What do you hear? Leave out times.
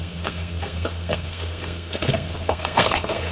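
Small scissors trimming the edge of a cardstock panel: faint scattered clicks and snips.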